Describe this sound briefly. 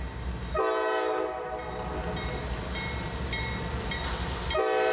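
Norfolk Southern diesel freight locomotive's multi-tone air horn sounding long, long, short, long, the pattern blown for a grade crossing. Under the horn, the locomotives' low engine rumble grows as the train approaches.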